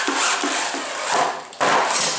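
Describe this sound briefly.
Featherweight combat robot's drill-motor-driven lifter running slowly in several bursts, the steel lifter arms scraping and knocking against a wooden board as the robot levers itself over to self-right from being stuck upside down.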